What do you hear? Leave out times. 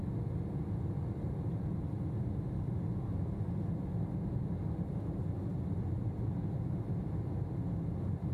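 Cabin noise of an Airbus A320neo with Pratt & Whitney PW1100G geared turbofans on short final: a steady, loud low rumble of engines and airflow.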